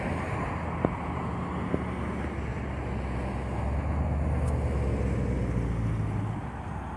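Road traffic: vehicles driving past with tyre noise and a low engine rumble that grows louder from about three and a half seconds in and fades away near the end.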